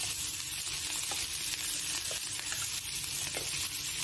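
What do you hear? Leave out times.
Shell-on shrimp frying in hot oil and golden fried garlic in a frying pan: a steady sizzling hiss, with the light scrape and click of chopsticks stirring them now and then.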